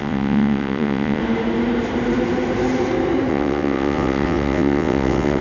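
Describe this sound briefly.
Electric commuter train heard from the front car: the motors' whine rises steadily in pitch as the train accelerates, over the constant rumble of the wheels on the rails.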